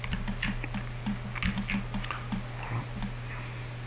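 Computer keyboard typing: uneven key clicks, about three a second, over a steady low electrical hum.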